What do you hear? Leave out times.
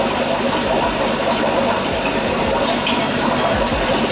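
Continuous trickling and bubbling of water from the filters and aeration of a room full of running aquarium tanks, with a steady low hum underneath.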